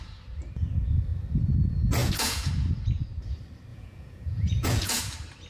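Two shots from a .22 Reximex Throne Gen 2 Compact PCP bullpup air rifle, about two and a half seconds apart. Each is a sharp double crack: the shot, then a moment later the pellet striking the target.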